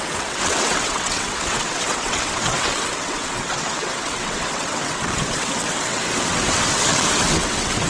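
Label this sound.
river water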